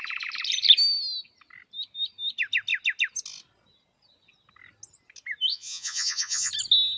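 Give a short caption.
Common nightingale singing.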